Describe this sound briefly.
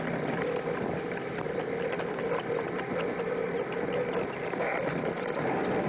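Mercury Black Max 175 hp V6 two-stroke outboard running steadily at low, near-idle speed, with water washing along the hull.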